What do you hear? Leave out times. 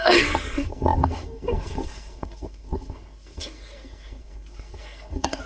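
A person gagging: a strained, rising vocal sound.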